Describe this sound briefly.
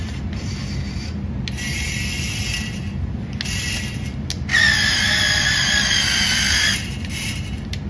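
Small electric motors of a DieCast Masters CAT 297D2 RC skid steer whining in short spurts as it drives and lifts its floor sweeper attachment.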